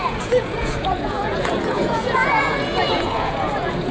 taormina, piazza duomo - fountain, evening
people sitting near the fountain at piazza duomo in the evening.
Taormina ME, Italy, 25 October 2009, 19:50